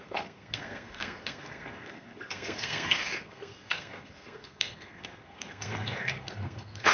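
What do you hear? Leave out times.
Two people eating biryani by hand from metal plates.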